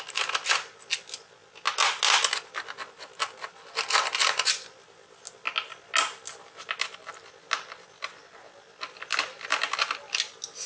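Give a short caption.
Small screwdriver turning out the screws of a laptop's plastic hard disk and RAM compartment door: irregular bursts of short scraping clicks with pauses between.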